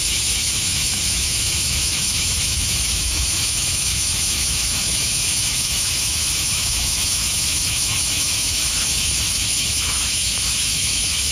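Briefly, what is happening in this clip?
Steady high-pitched shrilling of an insect chorus in grass, slowly fading, over a low uneven rumble.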